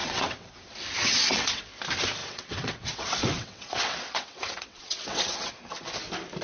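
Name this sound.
footsteps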